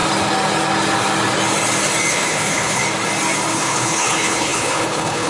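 Compressed-air spray gun hissing steadily as it sprays wood finish, getting brighter about one and a half seconds in, over a steady low machine hum.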